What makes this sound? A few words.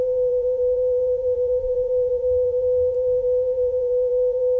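test tone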